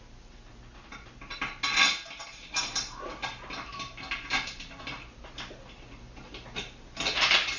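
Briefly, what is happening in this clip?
Metal clinks, knocks and clatter as the TV stand's neck and base are handled and fitted against the wall, in irregular bursts.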